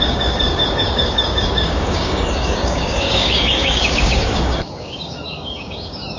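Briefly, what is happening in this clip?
Small wild birds chirping and calling over a steady outdoor hiss.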